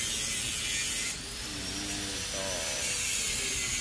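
Steady hissing workshop noise with soft rubbing as glass-wool packing is stuffed by hand into a motorcycle exhaust silencer canister; a faint voice is heard briefly about two seconds in.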